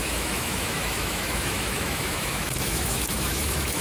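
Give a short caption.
Heavy rain pouring down steadily in a downpour.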